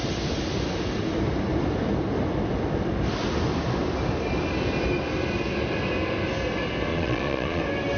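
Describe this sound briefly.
Hankyu 8300 series electric train pulling out of the station and accelerating: its traction motors whine, rising steadily in pitch as it gathers speed over a running rumble.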